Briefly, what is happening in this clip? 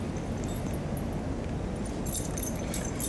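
Steady outdoor background noise.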